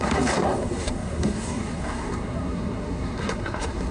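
Nissan Dualis tailgate being unlatched and opened: two quick clunks close together about half a second in, then quieter.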